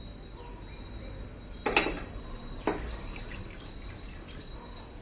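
Water poured from a small glass bowl into a stainless steel saucepan, splashing into the pot. There is a sharp knock about two seconds in, the loudest sound, and another a second later as the bowl is handled.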